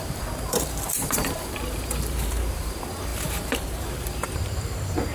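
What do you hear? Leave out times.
A few sharp clicks of metal tongs handling grilled beef ribs on a wooden board, over a faint, steady low background hum.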